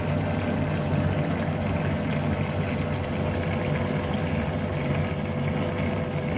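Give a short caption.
Coconut-milk vegetable stew (sayur lodeh) simmering in a wok on an induction cooktop: steady low bubbling, with a faint steady hum underneath.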